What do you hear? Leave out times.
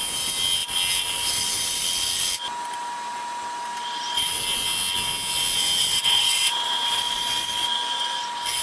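Wood lathe spinning a large pecan bowl while a bowl gouge cuts the inside wall: a steady hissing cut over a high, steady machine whine.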